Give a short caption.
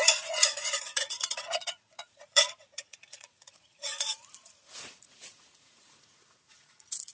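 Metal spoon scraping and clinking against a metal cooking pot, in quick irregular strokes with a few pauses.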